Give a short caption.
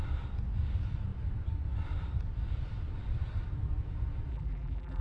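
Loud, continuous low rumbling drone of the kind passed around as the mysterious 'strange sounds' heard in the sky.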